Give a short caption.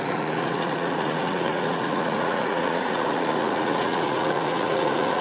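Massey Ferguson 7360 PL Beta Paralevel combine harvester running steadily while harvesting, its engine and threshing machinery making a constant drone.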